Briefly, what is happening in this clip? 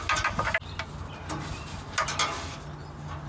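Plastic oil drain plug being pushed into and turned in a 2018 Ford F-150 Raptor's plastic oil pan.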